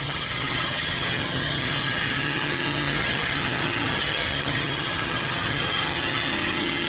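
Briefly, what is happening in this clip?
Small dirt bike's engine running under way as it is ridden.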